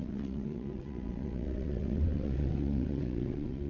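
A low rumble, like an engine running, that swells somewhat about halfway through and then eases.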